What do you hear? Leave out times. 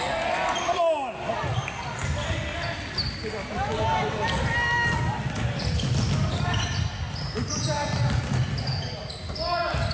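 A basketball bouncing on a hardwood gym floor during play, amid indistinct shouting from players and spectators.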